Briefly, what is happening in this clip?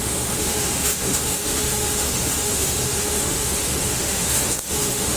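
Stick-welding arc hissing and crackling steadily as a weld is run on a steel forklift fork.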